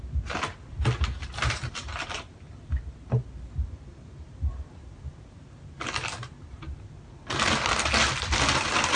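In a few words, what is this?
frying bacon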